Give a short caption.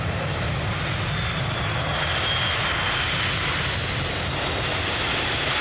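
Landing jet airliner's engines, loud and steady, with a faint falling whine.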